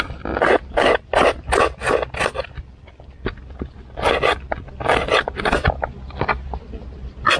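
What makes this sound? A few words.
knife chopping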